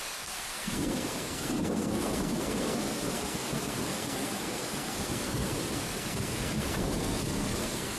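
Thunder over steady rain: a clap breaks about half a second in, is loudest a second later, then rolls on in deep rumbles with a couple more swells and fades away near the end, leaving the hiss of the rain.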